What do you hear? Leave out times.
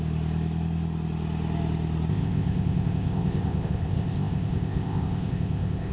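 Turbocharged Mitsubishi four-cylinder car engines running steadily at low revs while the cars roll slowly.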